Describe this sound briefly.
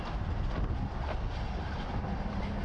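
Wind buffeting the microphone throughout, a loud steady rumble, with scattered short knocks and rustles as a nylon cast net is handled and gathered at the water's edge.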